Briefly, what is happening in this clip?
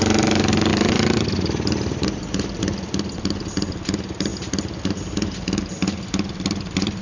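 Sport motorcycle engine running while riding slowly.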